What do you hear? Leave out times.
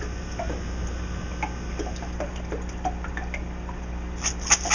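Small splashes and water patter from aquatic turtles paddling at the surface of an aquarium as they beg for food, over a steady low hum.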